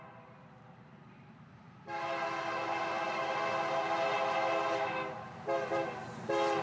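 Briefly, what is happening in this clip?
Multi-chime air horn on three Union Pacific diesel locomotives sounding two long blasts, a short one and a final blast: the long-long-short-long signal for a grade crossing.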